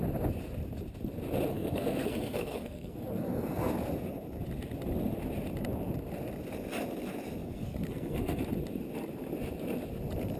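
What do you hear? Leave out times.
Wind buffeting the action camera's microphone during a fast snowboard run, with the board's edge scraping and hissing over packed snow.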